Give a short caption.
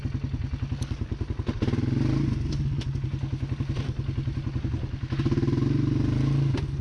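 Polaris Sportsman 570 ATV's single-cylinder engine running under way, its pitch rising and falling several times as the throttle opens and closes. A few knocks and rattles from the machine going over rough trail.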